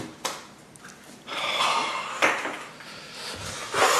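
Red plastic cups being handled on a felt pool table: a few light knocks and plastic clatter, the loudest about two and a half seconds in, with a short scraping sound just before it.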